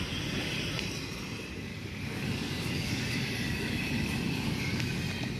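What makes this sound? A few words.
freight train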